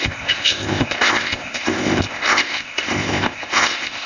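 Pull-cord manual food chopper worked with several quick pulls in a row, each pull a short rattling burst as the spinning blades chop cooked chicken breast with mayonnaise and mustard into a paste.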